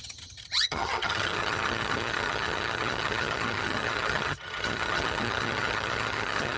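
An engine starting about a second in and then running steadily at idle, with a brief dip in level about halfway through.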